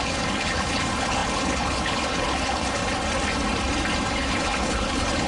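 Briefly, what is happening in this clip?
Steady rain falling, with big raindrops splashing.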